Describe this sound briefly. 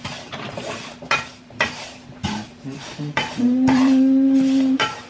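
Dishes and cutlery clinking and knocking as they are handled and dried, with a steady low hum underneath.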